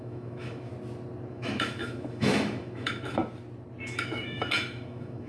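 A kitchen knife clinking and scraping against a plate while Velveeta cheese is cut into cubes. It gives several sharp clinks, some with a brief ring, between about two and five seconds in.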